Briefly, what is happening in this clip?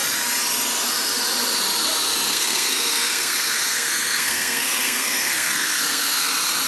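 Angle grinder running steadily as it cuts grass, heard as an even, hissing whir with a slow, wavering swish.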